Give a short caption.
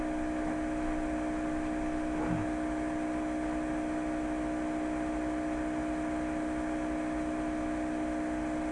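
A steady mechanical hum with a constant low tone and a fainter higher one.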